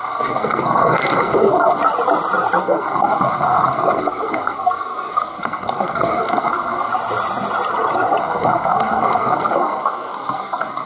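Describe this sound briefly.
Scuba regulator breathing heard underwater.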